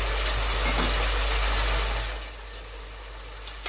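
Onion and pepper sauce sizzling and bubbling in a pot on the hob, a steady hiss that falls much quieter about two seconds in. A few faint taps.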